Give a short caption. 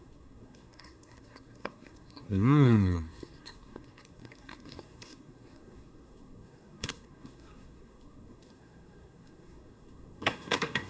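Close-up chewing and crunching of food, with wet mouth clicks.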